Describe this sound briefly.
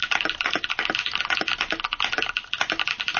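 Steady, continuous typing on a Freebird 75 custom mechanical keyboard with lubed Aflion Pink Robin switches in an aluminum plate and NicePBT keycaps.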